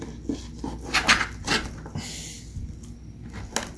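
A blunt kitchen knife sawing through raw snapper fillet on a tile cutting board: a few short scrapes of the blade, then a sharp click of the knife on the tile near the end.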